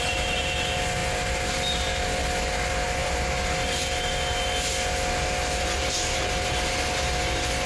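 Steady machine hum with two constant tones over a low rumble, with faint brief swishes of a cloth wiping the wet car body now and then.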